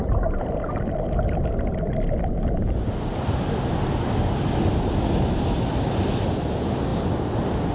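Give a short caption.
Muffled sloshing and swirling of sea water heard underwater among reef rocks, with a few dull knocks.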